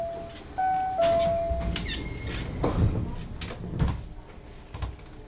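Osaka Monorail door chime sounding a falling two-note ding-dong, repeated, then the train's doors sliding shut with two thuds, leaving a low steady hum.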